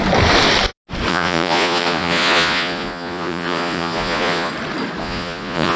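Sea water lapping and splashing at the shore, an even rushing noise with small scattered splashes. The sound cuts out completely for a moment just over half a second in, then carries on.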